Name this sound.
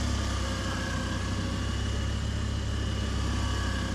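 car engine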